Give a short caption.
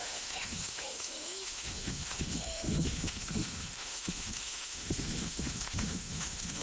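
Creek water running steadily, with faint voices in the background.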